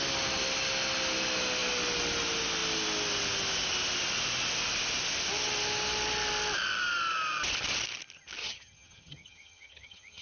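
Blade mCP X BL micro RC helicopter's brushless motor and rotor, heard close up through the camera mounted on it: a loud whir whose pitch slowly falls, cutting off about eight seconds in. A few knocks from handling follow.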